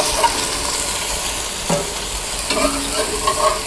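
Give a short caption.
Pork cubes sizzling faintly in a hot cast-iron Dutch oven while a metal skimmer scoops them out, with a few short metallic clicks and scrapes as it knocks against the pot and the steel tray.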